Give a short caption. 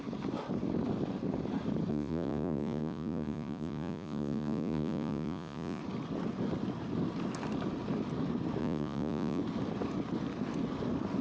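Wind buffeting the microphone of a chest-mounted action camera.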